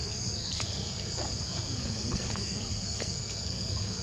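Steady, high-pitched drone of an insect chorus over a low, even background rumble, with a few faint ticks.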